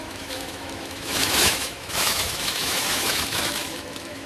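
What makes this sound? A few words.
plastic wrapping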